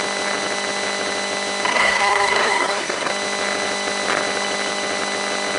Electromagnetic field recorded inside a gsm antenna machinery. Communications are encrypted and impossible to decode only with a small recorder.
Court-St.-Étienne, Belgium, 16 March, 12:05